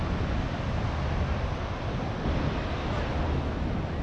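Wind buffeting the microphone over the steady wash of ocean surf, with faint voices of beachgoers mixed in.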